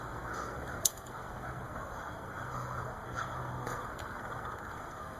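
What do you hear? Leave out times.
A flock of crows cawing, many calls overlapping over a steady background noise.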